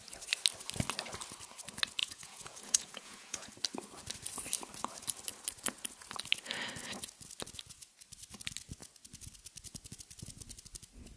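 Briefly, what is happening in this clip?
Close-miked ASMR mouth and hand sounds: a dense, irregular patter of soft wet clicks and crackles as fingers move near the microphone, with brief quieter spells.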